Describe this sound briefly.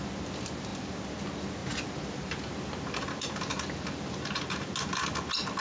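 Small Phillips screwdriver turning screws into a 2.5-inch SSD's mounting bracket, with light clicks and taps of small metal parts being handled. The clicking comes in two spells.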